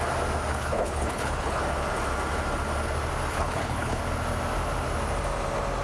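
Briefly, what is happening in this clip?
Steady, loud running noise inside a New Flyer DE60LF hybrid articulated bus under way, from its Caterpillar C9 diesel and GM-Allison EP50 hybrid drive.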